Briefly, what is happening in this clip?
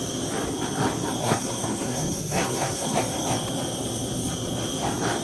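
Handheld butane torch burning with a steady hiss as the flame is swept over wet acrylic paint to pop air bubbles.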